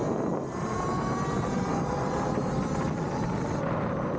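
Wind buffeting the microphone and road noise of a Talaria Sting MX4 electric dirt bike riding at speed, with the electric motor's faint whine rising in pitch about a second or two in.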